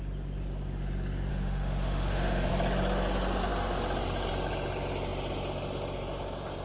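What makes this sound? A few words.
tractor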